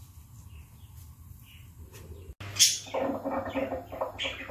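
Domestic cat's pitched, warbling call lasting nearly two seconds, preceded by a sharp click about half a second earlier.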